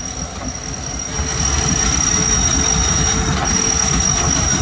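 Off-road 4WD vehicle working under power: a low engine rumble that gets louder about one and a half seconds in, with a steady high-pitched whine over it.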